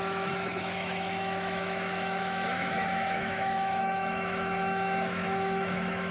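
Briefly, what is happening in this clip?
CNC router cutting a sign: the spindle runs at steady speed with a constant whine while the bit routes through the sheet with a dense cutting hiss. Brief whines glide up and down in pitch as the head changes direction.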